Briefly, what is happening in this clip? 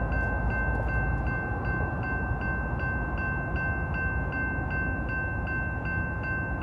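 Railroad grade-crossing bell ringing steadily and rapidly while the crossing stays activated, over a low rumble from the train on the tracks.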